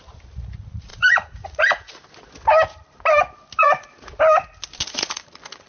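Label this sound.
dog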